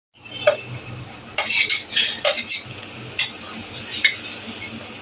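Stainless steel utensils clinking and scraping: a spoon and a steel plate knock against a steel bowl as chopped vegetables and spices are pushed into batter. About seven short, irregular clinks.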